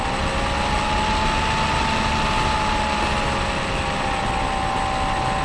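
Low, steady background hiss and hum, with a faint thin tone that drifts slightly up in pitch and settles back down.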